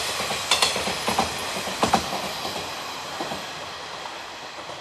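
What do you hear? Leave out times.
A diesel train passing.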